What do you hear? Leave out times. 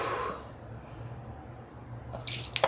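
Saline nasal rinse from a squeeze bottle.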